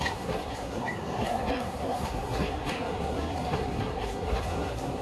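Hiroden streetcar rolling past, its wheels clicking repeatedly over rail joints and track crossings above a steady rumble.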